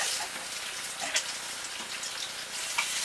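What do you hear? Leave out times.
Kitchen tap running into a sink.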